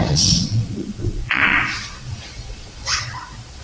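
Billiard balls knocking together on a carom table after a cue shot. There is a sharp click about a third of a second in, a louder clack about one and a half seconds in, and a softer click about three seconds in.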